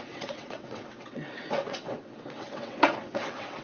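Cardboard box and its packaging being handled: rustling, scraping and small clicks, with a sharp knock about two and a half seconds in.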